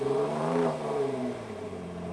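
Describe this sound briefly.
2017 Ford GT's twin-turbocharged 3.5-litre EcoBoost V6 idling and being revved repeatedly in blips that rise and fall back to idle.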